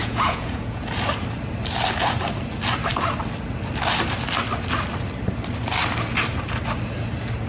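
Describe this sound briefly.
Knife chopping crisp lettuce on a plastic cutting board: irregular crunchy cuts.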